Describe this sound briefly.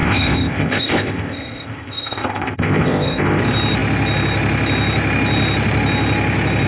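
Farmtrac 42 HP tractor's diesel engine running steadily under way.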